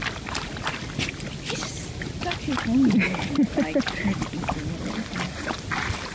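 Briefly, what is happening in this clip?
A dog drinking at a pond's edge and moving about: faint repeated ticks and scuffs.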